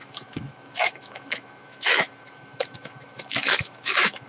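A Panini sticker packet's foil wrapper being torn open and crinkled by hand: a handful of short crackles, the loudest about two seconds in.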